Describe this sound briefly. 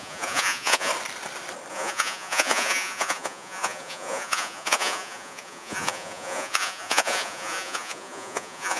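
Skateboard on rough concrete: the wheels rolling, with repeated sharp clacks from the tail popping and the board slapping back down as flip tricks are landed and bailed.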